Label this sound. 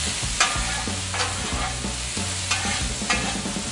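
griddle frying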